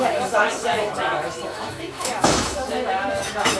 Zeedijk, Amsterdam, The Netherlands - Thai
Thai restaurant Bird, Zeedijk. Recorded with a Sony D-50.